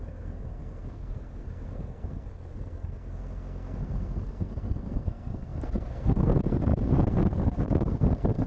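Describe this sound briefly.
BMW R1250 GS Adventure's boxer-twin engine running under way.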